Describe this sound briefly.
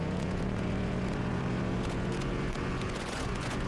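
Ducati Panigale 959's V-twin engine heard from on board.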